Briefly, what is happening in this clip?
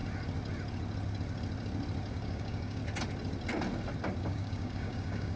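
Square-body pickup truck's engine idling.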